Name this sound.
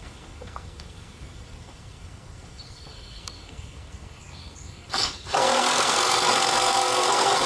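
power drill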